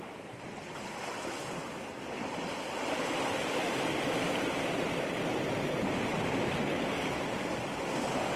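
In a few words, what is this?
waves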